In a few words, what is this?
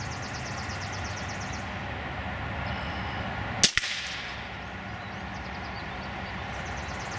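rifle shot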